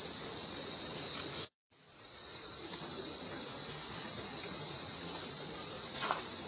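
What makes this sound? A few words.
insects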